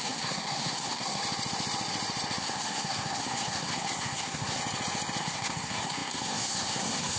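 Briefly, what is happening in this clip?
Engine-driven rice threshing machine running steadily with a dense mechanical din.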